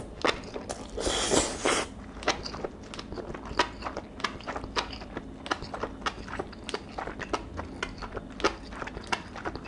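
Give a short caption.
Close-miked eating sounds: a mouthful of marinated beef bulgogi and rice being taken in and chewed.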